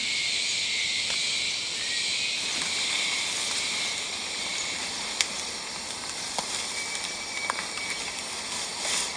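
Rainforest insect chorus: a steady, shrill hiss with a thin high tone at times and a few sharp clicks scattered through the second half.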